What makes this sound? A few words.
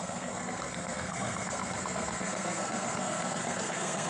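construction machinery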